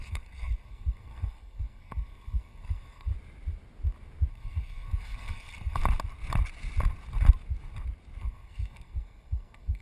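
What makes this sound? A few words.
breathing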